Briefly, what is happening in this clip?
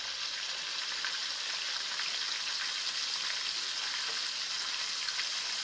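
Flour-dredged whole capelin frying in hot oil in a pan: a steady sizzle that slowly grows louder.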